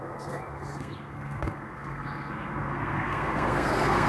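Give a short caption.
Birds chirping faintly over a steady low hum of outdoor ambience.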